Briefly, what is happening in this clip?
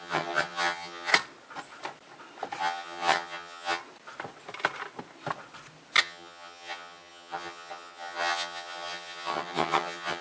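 Plastic steering column cover halves being pried apart with a flat-blade screwdriver and handled: irregular plastic clicks, snaps and knocks, some loud and sharp, with softer rubbing between them.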